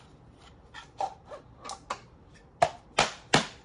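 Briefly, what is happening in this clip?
A series of sharp plastic clicks and clacks from a prototype revolver foam dart blaster being handled.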